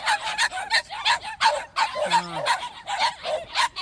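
Several puppies barking over and over in quick yaps, about three or four barks a second.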